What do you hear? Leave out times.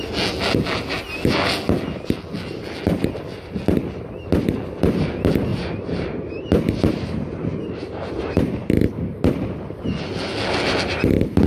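A 100-shot consumer fireworks cake firing: dozens of shots in quick, uneven succession, each a sharp launch report or burst, with several stretches of denser hiss and crackle as the effects break.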